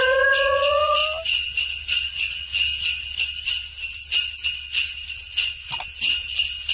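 Sleigh bells jingling in a steady shaken rhythm. A short rising tone sounds at the start, and two sharp clicks come near the end as the like and subscribe buttons are pressed.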